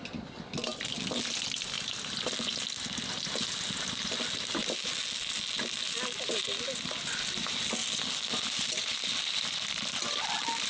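Potato wedges tipped into hot oil in a kadai start sizzling about a second in and keep frying steadily, with a few knocks and scrapes from a spatula stirring them.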